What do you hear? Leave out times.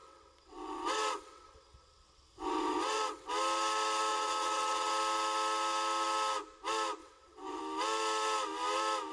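Multi-chime steam whistle on a stand, blown on live steam. It opens with a hiss of escaping steam.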